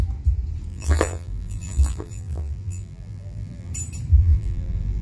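A husky's collar and leash hardware jingling and clinking in short, irregular bursts as the dog jumps and lands, with light knocks of its paws on the tile floor.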